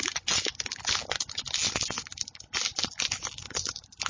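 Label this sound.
card pack wrapper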